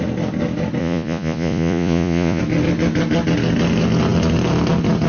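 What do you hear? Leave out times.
Rotary engine of a drift car running steadily in the pits.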